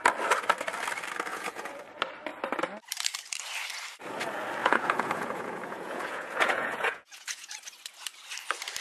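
Skateboard wheels rolling over rough asphalt, a gritty rolling noise with sharp clicks and knocks from the board, in two long stretches. The sound cuts off suddenly about eight and a half seconds in.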